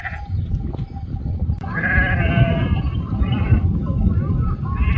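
Sheep and goats bleating: about four wavering calls one after another, the longest a second or so, over a steady low rumble.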